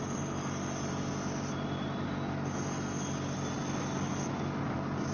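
Marker tip rubbing across a board as circles are drawn: two strokes of about two seconds each, and a third beginning near the end, over a steady low hum.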